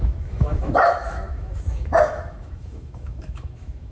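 A dog barking twice, two short barks a little over a second apart.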